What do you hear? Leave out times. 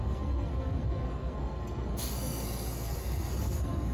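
Running noise of a train heard from inside the carriage: a steady low rumble of wheels on rail.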